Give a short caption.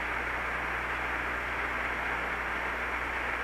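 Steady hiss of an open air-to-ground radio channel between transmissions, with a low steady hum underneath.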